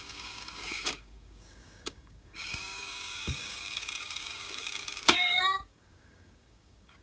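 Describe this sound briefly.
Cat coin bank running.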